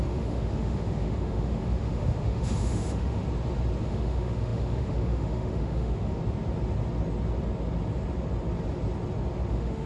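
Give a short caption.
Steady low mechanical drone of rooftop exhaust fans running.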